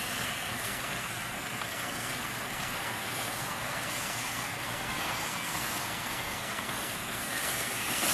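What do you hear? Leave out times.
Two diesel cane train locomotives running as they pass.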